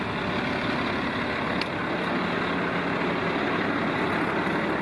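Fire truck's engine idling steadily with the fire pump still engaged, with a single short click about two seconds in.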